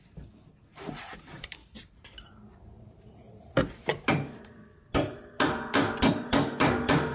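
Hammer striking metal, driving a mower deck pin into place: a few light clinks of handling, two sharp blows about three and a half seconds in, then an even run of about ten ringing blows, roughly three a second.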